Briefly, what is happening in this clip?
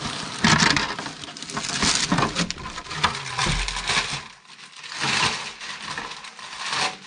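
Packaging being handled during unboxing: plastic wrap crinkling and rustling with irregular clicks and knocks.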